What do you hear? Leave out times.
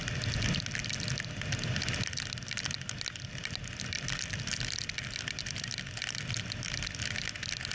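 KTM Duke 390 single-cylinder engine running at highway cruising speed in the rain, mixed with wind rush and tyre hiss on the wet road.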